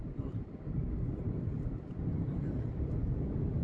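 Steady low rumble of a car driving at speed on a highway, road and engine noise heard from inside the car.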